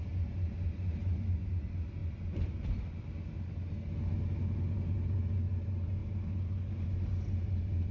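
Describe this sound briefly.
Steady low rumble of a car on the move, heard from inside the cabin: engine and tyre noise while driving along the road.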